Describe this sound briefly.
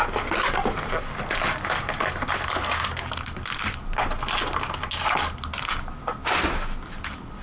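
Plastic and foil wrapping on a sealed box of trading cards being torn open and crinkled by hand.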